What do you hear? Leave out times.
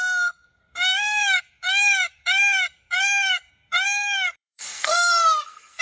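Indian peacock calling over and over.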